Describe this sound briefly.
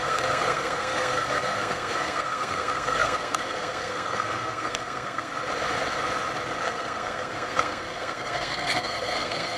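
Motorcycle cruising at a steady speed: the engine runs with a constant whine, mixed with wind and road noise, heard through the bike-mounted camera.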